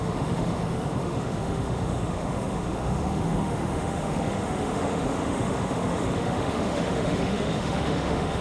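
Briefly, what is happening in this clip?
Motorcycle engine running at low speed, with road and wind noise, as it rides slowly along.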